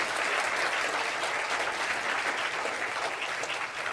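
Audience applauding: a dense, steady clapping from many people that eases slightly near the end.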